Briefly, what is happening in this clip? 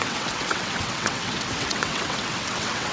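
Rain falling: a steady hiss with scattered sharp ticks of single drops.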